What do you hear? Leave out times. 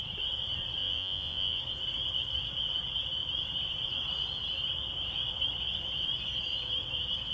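A dense chorus of spring peepers, many high shrill peeps merging into one continuous ringing band.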